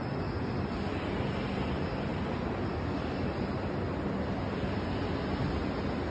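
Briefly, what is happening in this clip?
Steady, loud din of a truck assembly plant floor: a constant wash of machinery and ventilation noise with a low, even hum underneath.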